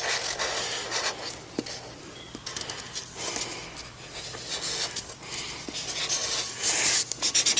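Drawing tool scratching across paper: drawing and colouring-in strokes, turning into fast back-and-forth scribbling near the end.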